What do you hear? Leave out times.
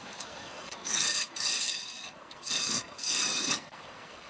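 Turning chisel cutting into a log spinning on a wood lathe.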